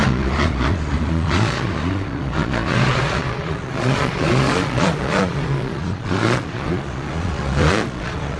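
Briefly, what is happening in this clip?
Monster truck's supercharged V8 revving hard in repeated rising and falling bursts as it drives and jumps over dirt ramps, echoing across a stadium.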